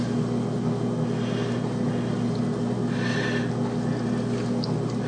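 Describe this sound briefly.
Steady low hum, with a few faint soft squishing sounds as hands push garlic slices under raw chicken skin.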